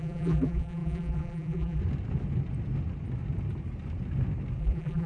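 Inside a pickup truck's cab driving slowly over a cobblestone street: a steady low rumble from the tyres on the stones, with the body rattling and knocking all the while, since the truck has something loose.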